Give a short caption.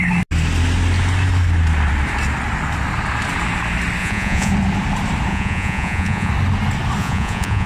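City street traffic.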